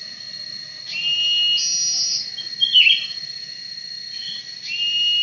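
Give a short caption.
Cucak ranting bird calls used as a lure.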